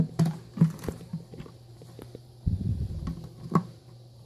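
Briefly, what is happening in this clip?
Plastic clicks, knocks and rattles of a Dyson DC25 vacuum's detached parts (cyclone, clear dust bin, filters) being handled and set down, with the machine switched off.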